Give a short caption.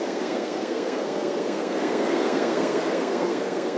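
Ocean surf breaking and washing up a sandy beach, a steady rushing wash.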